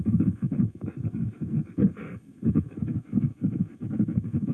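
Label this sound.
thuds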